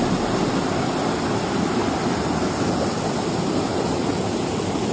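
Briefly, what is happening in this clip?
River water rushing steadily over rocks in a small rapid.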